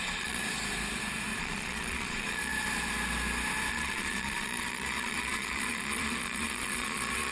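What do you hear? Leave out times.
Go-kart engine heard from onboard at racing speed, its pitch rising as it accelerates out of corners and falling as the throttle comes off, over and over through the lap.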